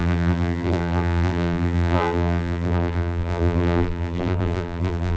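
A Range Rover P38's engine labouring and revving up and down as it crawls up a loose rocky slope, with tyres crunching over stones and many sharp knocks of rock under the wheels. A short high-pitched squeal or call sounds once, a little under two and a half seconds in.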